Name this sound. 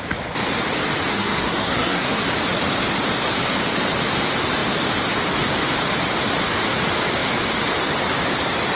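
stream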